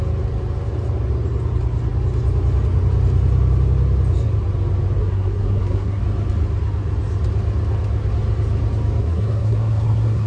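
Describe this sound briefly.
Cabin sound of a New Flyer XD40 Xcelsior diesel city bus under way: a steady low engine and road rumble with a faint whine.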